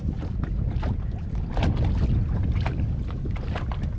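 Wind rumbling on the microphone on a boat at sea. Over it come a few short splashes and knocks, the clearest about two seconds in, from a hooked mahi-mahi thrashing at the surface beside the hull as it is brought in.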